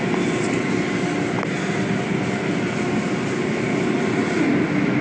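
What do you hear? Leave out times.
Automatic tunnel car wash heard from inside the car: a steady rush of water spray and machinery as hanging soft-cloth curtain strips sweep across the hood.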